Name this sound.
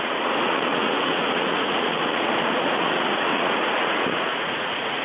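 surf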